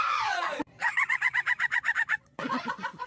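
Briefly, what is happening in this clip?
Excited screaming of joy and disbelief: a long high scream.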